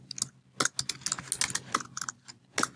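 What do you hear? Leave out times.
Typing on a computer keyboard: faint, irregular key clicks in quick runs with short pauses.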